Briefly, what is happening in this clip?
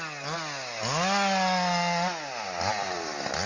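Husqvarna 390 XP two-stroke chainsaw cutting up a felled teak tree.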